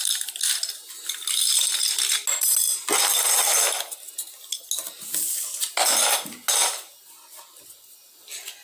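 Small hard plastic pieces handled on a granite countertop: a run of clicks and clatters, with a few brief stretches of scraping rattle about three and six seconds in. Fainter ticks come near the end.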